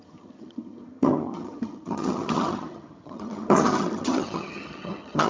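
Thin stainless steel sheet-metal tank cladding being pulled off by hand: three sudden bangs of the flexing sheet, each fading over about a second, the loudest about three and a half seconds in.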